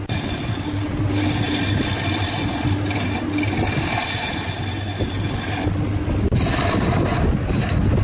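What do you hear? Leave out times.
Wood lathe spinning a wooden blank while a flat steel turning tool cuts it: a continuous rasping scrape of wood being shaved, over a steady low hum, broken by brief gaps where the tool comes off the wood.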